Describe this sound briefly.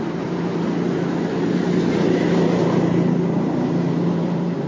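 Street traffic.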